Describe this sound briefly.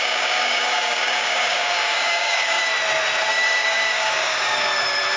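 Bauer portable band saw running and cutting through a block of wood: a steady motor and blade whine whose pitch slowly sinks as the blade works through the wood under load.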